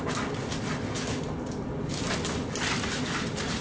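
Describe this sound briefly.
A knife sawing back and forth lengthwise through a loaf of French bread, cutting through the crust in repeated strokes.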